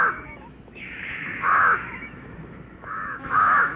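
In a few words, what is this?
crow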